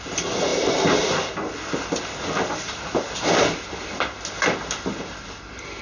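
A person sitting down on a wooden chair and settling in: clothes rustling, then several short knocks and clicks from the chair and table as he shifts and folds his hands.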